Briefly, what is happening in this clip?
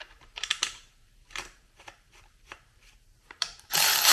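A ratchet wrench worked in several bursts of rapid clicking.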